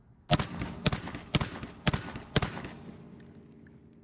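Five unsuppressed 12-gauge shots fired in quick succession, about two a second, from a Black Aces FD12 semi-automatic bullpup shotgun, each followed by a short echo. The gun cycles every round without a malfunction.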